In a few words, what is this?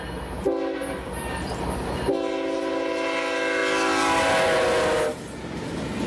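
freight train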